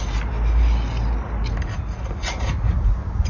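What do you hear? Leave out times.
Knife and fork scraping grilled meat off long metal skewers onto a wooden board: rubbing and scraping.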